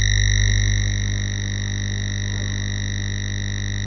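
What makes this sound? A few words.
electrical hum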